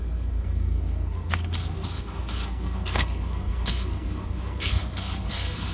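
Aerosol can of foaming engine cleaner sprayed onto a tractor engine: a few short hisses, then a longer spray near the end, over a steady low rumble.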